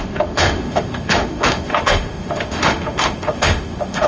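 Wrapped fists striking the padded board of a wall-mounted makiwara: about nine sharp knocks in quick succession, roughly two a second, some harder than others.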